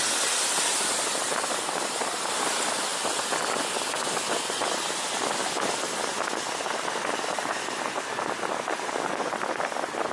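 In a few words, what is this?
car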